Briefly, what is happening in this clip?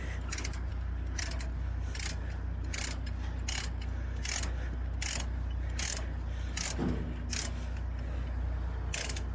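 Ratchet chain load binder being cranked to tension a securing chain.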